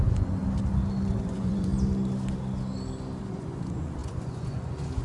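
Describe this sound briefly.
Fabric rustling and handling of a nylon sleeping bag as the expander panel is pushed into place at its foot. A steady low hum runs underneath, and a small bird chirps again and again.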